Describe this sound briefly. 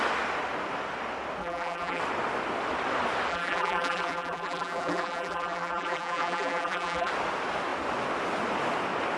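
Recorded sea waves.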